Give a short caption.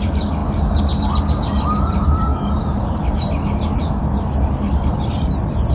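Many small birds chirping and twittering continuously over a steady low background rumble, with a few brief rising whistled notes now and then.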